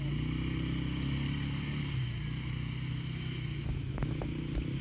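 Quad bike (ATV) engine running at a steady low speed as it drives slowly across grass, with a few sharp clicks about four seconds in.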